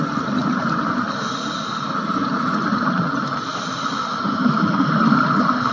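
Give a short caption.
Scuba breathing heard underwater.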